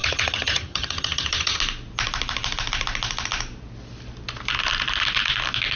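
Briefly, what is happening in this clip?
Typing on a Gamakay K66 mechanical keyboard with lubed Gateron Red switches, PE foam and a tape mod, fitted with cherry-profile PBT keycaps: a dense run of clacky keystrokes.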